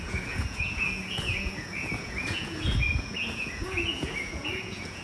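Birds chirping: a continuous run of short chirps at varying pitch, several a second. Dull thumps at the start and about three seconds in.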